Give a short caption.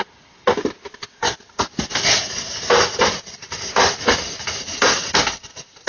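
iRobot Braava mopping robot working its way across a tiled floor.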